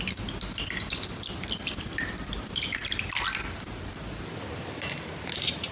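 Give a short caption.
Clear slime in a glass dish being mixed with a spatula as a clear liquid is poured in.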